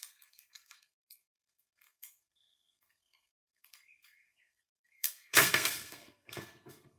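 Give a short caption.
Plastic K'nex pieces clicking and rattling as they are handled and snapped together.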